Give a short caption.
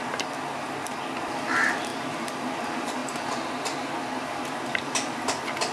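Batter-coated bread deep-frying in hot oil in a kadai: a steady sizzle with scattered crackles and pops.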